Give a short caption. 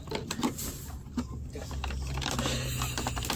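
Hands handling a cardboard advent calendar box.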